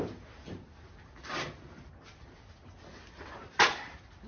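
Gunshots on the firing range: a few sharp reports at uneven intervals, the loudest near the end, each followed by a short echo.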